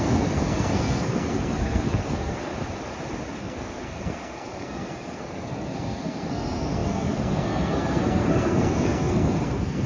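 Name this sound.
waves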